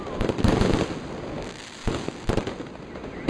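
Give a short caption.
Aerial fireworks bursting.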